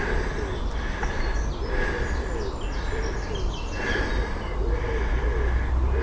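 A pigeon cooing: a low, hooting phrase of soft rise-and-fall notes repeated over and over, about two a second. A low rumble comes in near the end.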